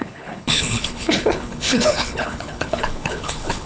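Irregular light taps and clicks of a small dog's sock-covered paws on a hardwood floor as it walks.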